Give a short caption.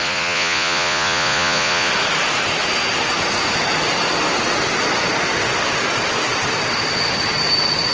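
Freight train of bogie tank wagons rolling past close by, a steady noise of wheels on rail.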